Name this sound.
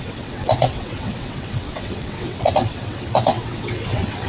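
computer mouse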